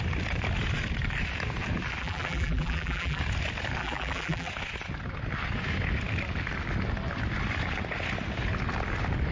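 Nordic touring skate blades gliding and scraping over natural ice, a continuous rasping hiss, with wind buffeting the microphone as a low rumble.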